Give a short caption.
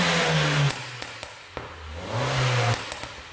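2012 MINI Roadster (R59) engine revved over and over through its tuned exhaust, the pitch rising and falling with each blip.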